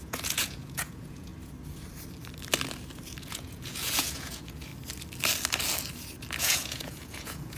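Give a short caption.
Fingers crumbling and crushing a dry, crunchy sand sculpture coated in chalk powder, in irregular gritty crunches with loose sand trickling down.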